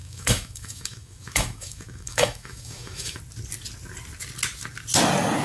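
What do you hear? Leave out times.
Wooden-wick candle crackling.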